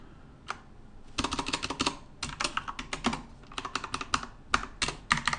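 Typing on a computer keyboard: quick runs of key clicks broken by short pauses.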